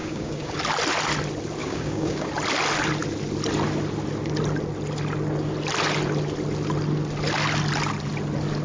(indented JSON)
{
  "title": "Helsinki, Finland - Rowing to Vartiosaari",
  "date": "2012-09-07 14:09:00",
  "description": "Rowing to Vartiosaari. Vartiosaari is an island only accessible by boat. Island has some residents, who live there all year round, summer residents and couple of artist studios.\nRecorded by the 1st mate: Milos Zahradka. Rowing by the captain: Erno-Erik Raitanen. Recorded with Zoom H2 on a nice and warm sunny autumn day.",
  "latitude": "60.18",
  "longitude": "25.07",
  "altitude": "1",
  "timezone": "Europe/Helsinki"
}